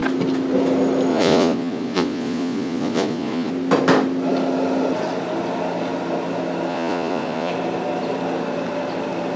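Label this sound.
kettle lid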